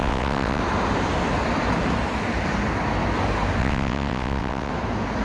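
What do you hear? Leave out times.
Steady road traffic.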